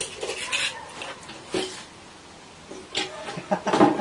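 A thin plastic bag being handled: a few short, separate crinkles and clicks.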